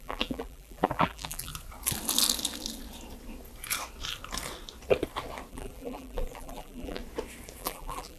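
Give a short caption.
Close-miked biting and chewing of flaky Portuguese egg tarts (pastel de nata), a dense run of small crisp crunches from the pastry shell.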